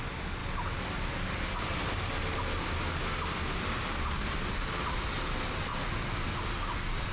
in the Park, Hot weather, Birds
Zuoying District, 左營大路2-70號